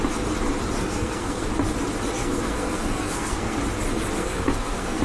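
Chalk writing on a chalkboard: faint scratching of the chalk with a few light taps, over a steady low room hum.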